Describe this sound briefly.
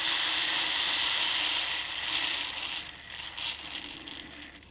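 Copper-coated steel BBs pouring in a steady rattling stream from a plastic bottle into a 3D-printed plastic weight shell.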